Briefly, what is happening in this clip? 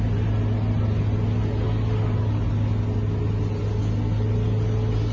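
Scania K230UB city bus heard from inside the passenger cabin while under way: the engine and ZF automatic gearbox give a steady, even-pitched drone with a low hum and fainter whining tones over road rumble.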